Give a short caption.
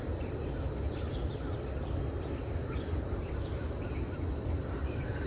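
Steady, high-pitched insect chorus droning without a break over a low, even background rumble.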